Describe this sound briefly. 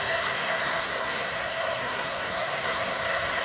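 Cooling fans on a rack of car-audio amplifiers running close up: a loud, steady rushing noise with faint high whine tones.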